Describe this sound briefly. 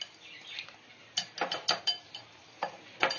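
Wire whisk beating egg with soaked soya chunks in a glass mixing bowl.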